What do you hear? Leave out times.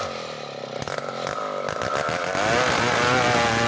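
Stihl chainsaw running at high revs cutting into the trunk of a matoa tree, its pitch wavering under load.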